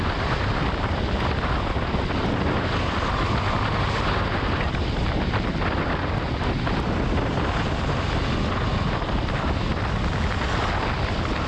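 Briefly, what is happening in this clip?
KTM Duke 390's single-cylinder engine accelerating hard through the gears.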